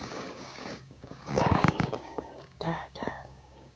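A person whispering or breathing softly close to the microphone, in short breathy bursts about one and a half seconds in and again about three seconds in.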